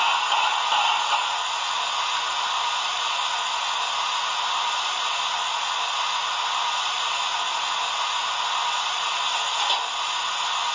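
Sound decoder of a model BR 10 steam locomotive standing still, playing a steady hiss of steam through its small speaker.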